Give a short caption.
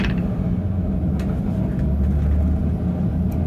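Hand hammer striking a red-hot 6 mm steel rod on an anvil: runs of quick blows with short pauses between, over a steady low hum.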